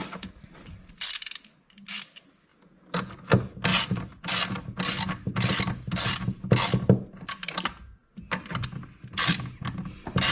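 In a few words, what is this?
ratchet wrench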